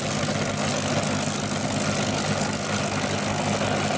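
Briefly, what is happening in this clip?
Rolls-Royce Merlin V12 of a Spitfire TR9 two-seat trainer idling steadily after start-up, its propeller turning.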